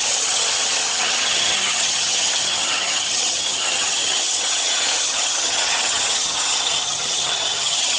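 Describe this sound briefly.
A handheld power sander running against the car's steel body panel, taking off surface rust and feather-edging the spot.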